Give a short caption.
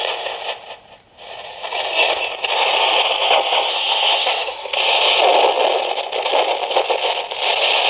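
Static from a Sangean portable radio, fed through a homemade echo (delay) box to a small amplified speaker: a loud hiss broken by short gaps and clicks.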